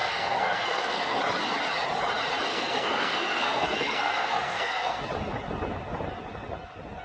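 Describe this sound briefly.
Train running on the rails.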